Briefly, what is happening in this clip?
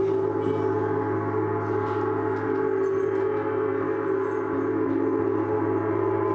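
Large hanging gong played with a soft round-headed mallet in gentle repeated strokes, building a continuous wash of many overlapping ringing tones.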